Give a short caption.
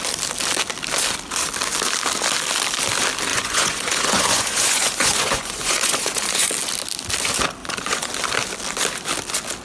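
Plastic packaging crinkling and rustling as hands unwrap cookie pouches from a cardboard box.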